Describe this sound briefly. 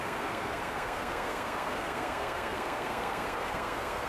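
Rocky mountain river rushing over a boulder-strewn bed.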